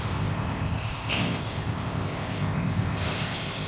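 Steady rushing of BMX tyres rolling over skatepark concrete, with a low hum underneath, growing a little louder about one and a half seconds in.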